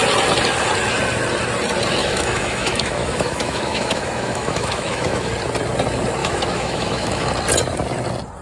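Garden-railway model locomotive running on its outdoor track, heard from a phone riding on its roof: a steady rolling rumble of wheels on rail with a low motor hum. A sharp clack comes near the end, then the noise drops off suddenly as the train slows to a stop.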